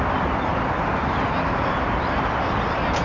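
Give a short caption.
Steady outdoor background noise, a low rumbling hiss, with faint short high chirps scattered through it.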